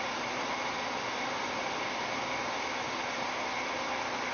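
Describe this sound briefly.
ghd Air hair dryer blowing steadily: rushing air with a steady high whine from the blower motor, its cool shot button pressed to cool the air.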